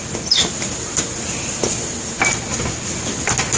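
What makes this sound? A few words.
clicks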